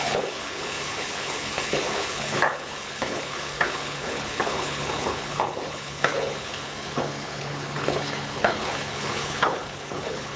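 Onions and ginger-garlic paste sizzling in hot oil in a metal pan while a spatula stirs them, scraping and tapping against the pan about once a second. A low steady hum runs underneath.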